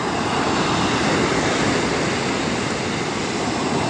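Ocean surf breaking and washing up the beach, a steady rushing noise with no clear separate strokes.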